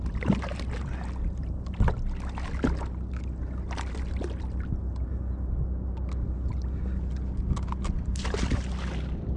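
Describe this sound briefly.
Boat's outboard motor idling steadily under water splashing at the hull, with frequent sharp clicks and knocks as the fish is unhooked and the tackle handled.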